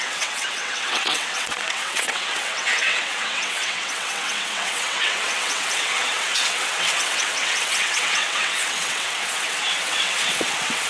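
Steady outdoor background ambience with faint high chirps, broken by three sharp taps about one and a half seconds in.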